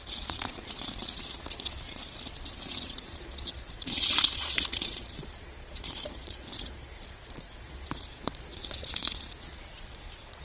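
Onions frying in fat in a goulash cauldron over a campfire: a faint sizzling hiss with scattered small pops, louder for about a second around four seconds in.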